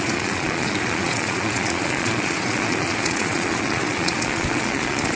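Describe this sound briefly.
Steady rain falling at night, with many individual close drops ticking sharply over the even hiss of the downpour.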